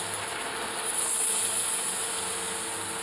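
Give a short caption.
Large metal-spinning lathe running while a long hand-held spinning bar is levered against the turning sheet-metal dish: steady, loud machine noise with a constant hum.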